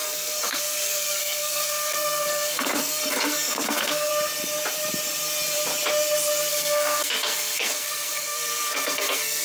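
Steel pipe clamps being slid and tightened onto a wooden panel: irregular sharp clicks and knocks of the metal clamp jaws on the pipe and against the wood, in small clusters, over a steady workshop hum.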